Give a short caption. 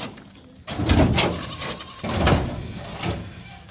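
Livestock bleating several times at irregular intervals, mixed with knocks and scrapes of concrete blocks being handled and set down.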